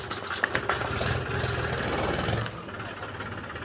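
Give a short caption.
Mahindra farm tractor's diesel engine running at low speed, its level swelling and easing.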